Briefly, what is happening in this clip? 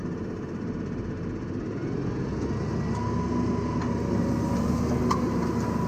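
Tractor engine running, heard from inside the cab.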